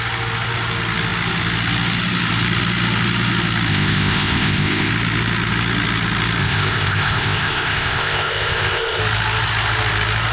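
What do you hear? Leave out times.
Fiat 640 tractor's four-cylinder diesel engine running steadily as it pulls a disc harrow, growing gradually louder as the tractor draws nearer.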